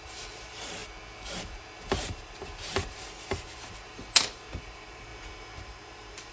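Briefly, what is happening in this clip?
Hands fitting foam into a 3D-printed plastic dash bezel.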